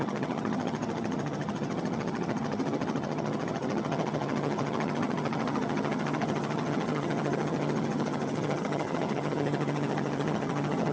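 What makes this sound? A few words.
helicopter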